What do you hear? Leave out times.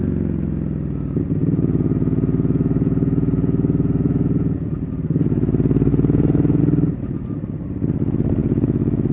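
Ducati Hyperstrada's 821 cc L-twin engine under way, the revs rising and falling repeatedly as the bike accelerates and slows.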